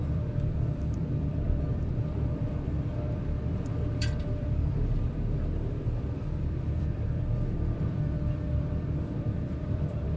Quai des Frégates, Saint-Nazaire, France - Saint-Nazaire, buoy and beacon cemetery
Buoy and beacon cemetery and Cargill factory